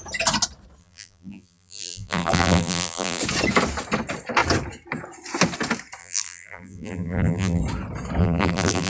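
A truck's cab door being opened and someone climbing out: a sharp clunk about two seconds in, then a run of irregular knocks and rattles.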